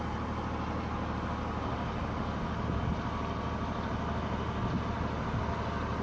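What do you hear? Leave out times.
Steady low machinery hum from a moored fishing ship.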